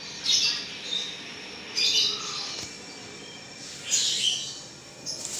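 Short, high bird chirps, four in all, spaced about a second and a half apart, over a steady low background hum.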